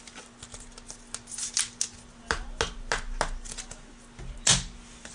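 Football trading cards being handled and flipped through by hand: faint clicks and snaps, four about a third of a second apart around the middle and a sharper one near the end.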